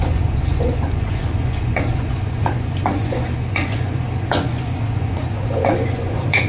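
A spatula scraping and knocking against a wok as chicken pieces are stirred through a simmering soy-garlic sauce, with a light sizzle. The sharp knocks begin about two seconds in and come more often near the end, over a steady low hum.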